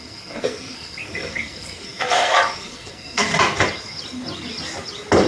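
Crows perched on a metal disc plough give a few short, faint caws. A sharp knock is heard near the end, and a thin steady high buzz sits behind them.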